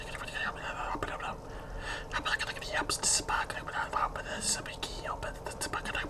Speech > Solo speech
VOXWhsp-Blue Snowball Microphone, MCU Whispering Nicholas Judy TDC
quiet, Blue-brand, male